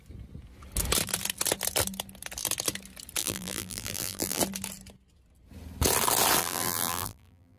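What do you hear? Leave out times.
Car tyre crushing things on asphalt.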